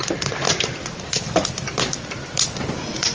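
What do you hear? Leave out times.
Wood fire crackling in a woodstove.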